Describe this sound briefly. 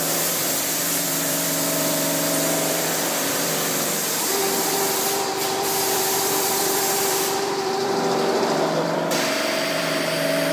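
Multi-head ultrasonic punching machine working on a plastic car bumper. A loud hiss starts and stops abruptly several times over steady tones that shift in pitch.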